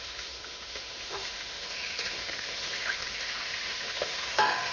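Food sizzling in hot oil in a steel wok, with a metal spatula scraping and knocking against the pan as it is stirred. A short ring sounds near the end.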